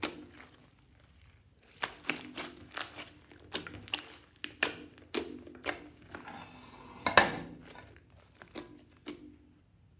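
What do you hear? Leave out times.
Hands kneading and squeezing a large mass of fluffy slime mixed with foam cubes and beads, giving runs of sticky clicks, crackles and squelching pops, with two short pauses in the handling.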